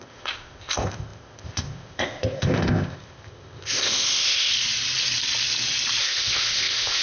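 Metal tongs clicking and knocking against a wire basket as boiled beef pieces are moved. About three and a half seconds in, a kitchen tap comes on and runs steadily into a stainless steel sink, splashing over the parboiled beef as it is rinsed.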